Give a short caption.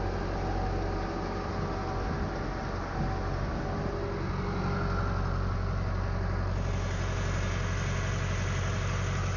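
Case tractor's diesel engine running steadily under load while pulling a rotary hay rake through cut hay.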